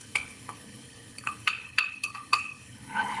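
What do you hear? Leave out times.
Spicy red sauce sizzling in a frying pan as fish cake strips are stir-fried in it with a wooden spoon, the spoon clicking and scraping against the pan.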